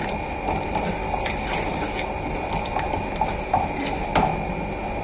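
Spinach purée cooking in a pan as it is stirred with a wooden spatula: a faint, steady sizzle and bubble, with a few light taps of the spatula against the pan.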